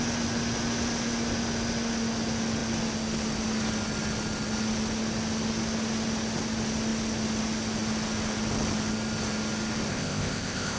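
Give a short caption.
Park-flyer RC plane's motor and propeller running at a steady pitch, heard from a camera strapped in the plane's cockpit, with rushing airflow noise over the microphone.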